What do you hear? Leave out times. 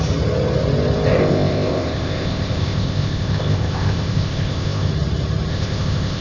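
Tow truck's engine idling steadily with a low, even hum.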